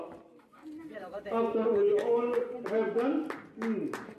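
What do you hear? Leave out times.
Voices of a group of schoolchildren chattering and calling out, with a few sharp clicks.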